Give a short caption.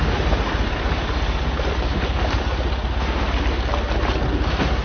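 Turbo diesel longtail riverboat engine running under way, with wind buffeting the microphone.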